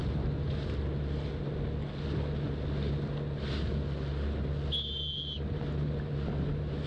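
Wind buffeting the microphone over choppy, splashing water, with a steady low motor hum underneath. A short high beep sounds about four and a half seconds in.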